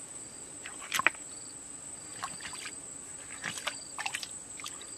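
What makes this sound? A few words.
water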